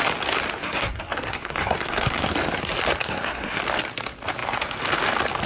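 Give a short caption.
Packing paper crinkling and rustling as a wrapped item is unwrapped by hand.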